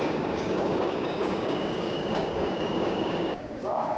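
New York City subway train pulling into the station, a loud steady rumble of wheels on rails. A high squeal joins it partway through and cuts off abruptly about three and a half seconds in.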